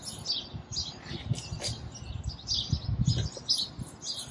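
Songbirds chirping in the background, a steady run of short, high chirps. There are low rumbles about one and a half seconds in and again around three seconds.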